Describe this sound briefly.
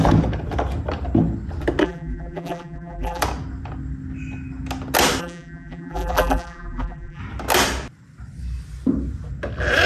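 Hard plastic clicks, snaps and knocks in irregular bursts as a toy school bus is handled and its parts fitted together.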